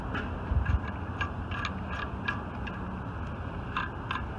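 Irregular light clicks and ticks, about two a second at most, over a steady background hiss.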